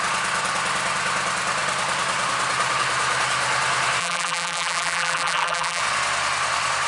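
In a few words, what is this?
motorcycle engine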